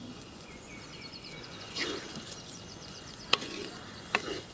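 Wooden spoon stirring a thick mussel masala in a clay pot, faint, with two sharp knocks of the spoon against the pot in the second half.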